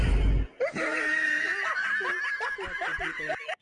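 A loud burst of rumbling noise, then a child's high-pitched laughter with a held squeal for about three seconds, cut off suddenly near the end.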